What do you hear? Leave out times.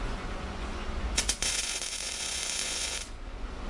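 Three bursts of welding arc crackling.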